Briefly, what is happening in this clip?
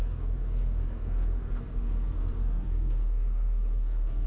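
New THACO truck's engine running while the truck is driven, heard from inside the cab as a steady low rumble.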